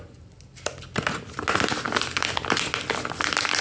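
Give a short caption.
Plastic-and-foil slime pouch crinkling and rustling as it is handled and squeezed, in irregular bursts with short pauses between.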